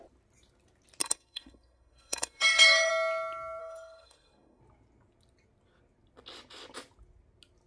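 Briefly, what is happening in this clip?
Close-up eating by hand: scattered wet chewing and lip-smacking of curry and rice.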